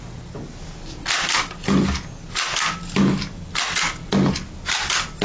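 Meto 2600-series handheld labeling gun being squeezed and released over and over to print labels: a quick series of sharp plastic clicks, often in close pairs, starting about a second in.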